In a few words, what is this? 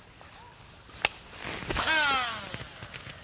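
fishing reel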